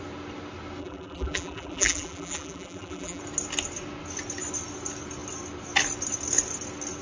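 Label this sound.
cat toy bell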